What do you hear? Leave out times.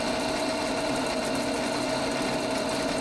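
Centre lathe running steadily.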